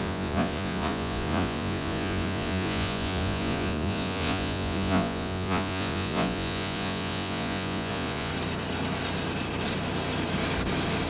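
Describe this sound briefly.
Steady hiss and machinery noise of a working sugar-mill yard with a narrow-gauge steam locomotive, under a constant low hum.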